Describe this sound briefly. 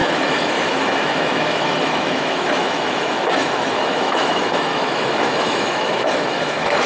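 SNCF Corail passenger coaches rolling slowly past on the track: a steady rumble of wheels on rail.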